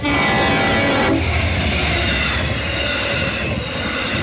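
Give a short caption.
Long Island Rail Road diesel passenger train sounding its horn for a grade crossing.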